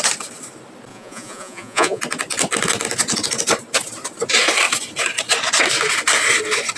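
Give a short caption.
Close-miked crinkling and rustling of paper stickers, a plastic sleeve and a paper memo pad being handled, in a few long stretches of dense crackle with short quiet gaps between them.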